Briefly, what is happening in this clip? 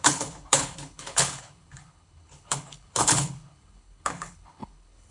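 Plastic keyboard frame of a Sony VAIO E Series laptop being pried off with plastic picks: a string of sharp plastic clicks and snaps as its clips release.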